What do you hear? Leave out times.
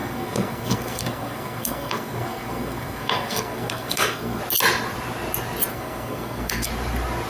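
Metal spoon and fork clinking and scraping against a plate of rice: scattered sharp clicks.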